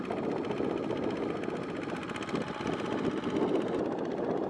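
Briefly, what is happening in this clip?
Single-cylinder diesel engine of a Kubota two-wheel walking tractor running steadily under load, its steel cage wheels churning and splashing through flooded mud.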